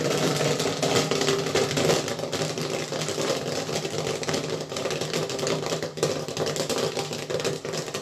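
Corn kernels popping rapidly and continuously in the kettle of a gas-fired popcorn machine with an electric stirrer: a dense crackle of pops over a steady hum. The popcorn is at full pop, close to done, with popped corn spilling out of the kettle.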